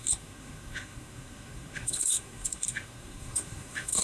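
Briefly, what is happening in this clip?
Packaging being handled while a lighter gift box is opened: scattered sharp clicks and taps.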